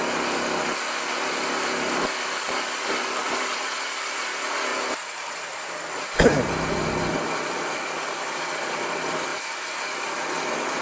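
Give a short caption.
Motorcycle running on the move, a steady engine and road sound.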